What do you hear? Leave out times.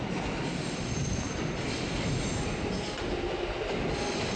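A train running on rails, a steady low rumble with faint high wheel squeals coming and going several times.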